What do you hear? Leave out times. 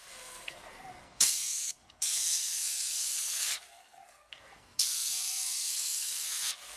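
Paint spray gun hissing as the trigger is pulled and released.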